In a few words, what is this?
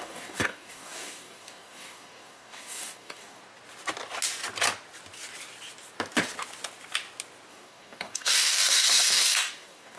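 cordless drill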